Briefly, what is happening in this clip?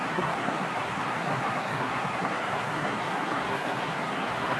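Steady rush of a creek pouring over small rock cascades.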